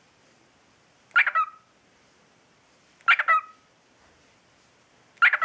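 Pet cockatiel giving three short talking calls about two seconds apart, his mimicked "peek-a-boo".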